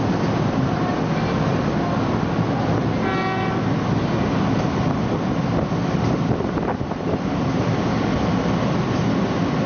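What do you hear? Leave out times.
Steady engine rumble and water and wind noise aboard a motor launch under way.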